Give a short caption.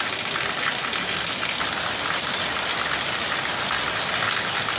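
Heavy rain falling steadily on trees and an open yard: an even hiss made of countless small drop impacts, with no thunder.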